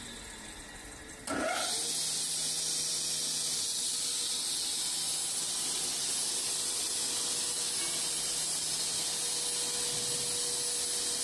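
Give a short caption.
Veneer cutting machine's electric motors running.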